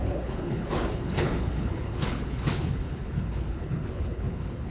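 Electric commuter train pulling out of the station: a steady low rumble with sharp wheel clicks in pairs about half a second apart as the wheels pass over rail joints.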